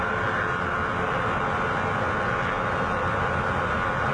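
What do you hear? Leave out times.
Single-cylinder 150 cc underbone motorcycle engine running hard at speed, heard from the bike itself, its pitch dipping slightly and rising again, under heavy wind rush on the microphone.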